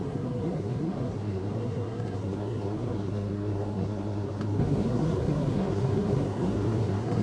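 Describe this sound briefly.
A car driving, heard from inside the cabin.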